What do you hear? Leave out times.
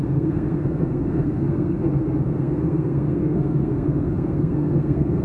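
Steady cabin drone of a Boeing 757-200 climbing after takeoff: engine and airflow noise heard through the cabin window. It is deep and even, with no change in level.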